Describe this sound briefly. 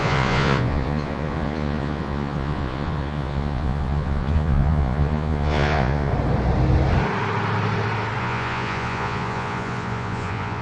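Road traffic passing close by: a truck and pickups towing horse trailers drive past, with engines running low and tyre noise on the road.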